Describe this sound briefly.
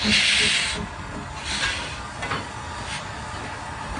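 Steam locomotive pulling away slowly.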